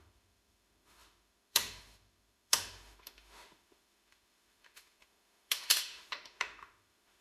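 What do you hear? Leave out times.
Several sharp clinks and knocks of hand tools being lifted and set down on a concrete floor.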